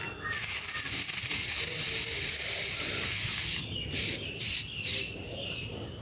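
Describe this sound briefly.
Hand-pump pressure sprayer spraying water, hissing.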